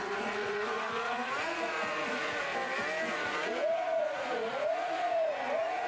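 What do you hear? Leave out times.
Sport motorcycle engine revving hard up and down in quick swoops during stunt riding.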